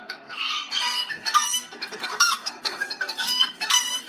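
Caged miniature bantam chickens clucking and calling, several birds at once, with short high-pitched calls coming every half second to a second.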